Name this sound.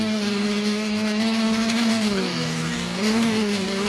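multicopter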